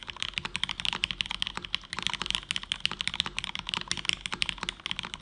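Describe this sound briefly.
Continuous fast typing on a custom zekk.works Ogre WKL mechanical keyboard with lubed Cherry Hyperglide Black linear switches on a polycarbonate half plate and GMK keycaps.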